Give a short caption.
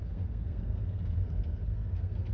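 Interior noise of a 4x4 safari vehicle driving on a rough dirt track: a loud, steady low rumble from the engine and tyres, with scattered rattles and knocks from the cab as it bounces.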